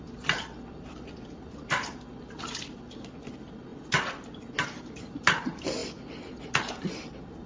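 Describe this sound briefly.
Bernese mountain dog lapping water from a stainless steel bowl.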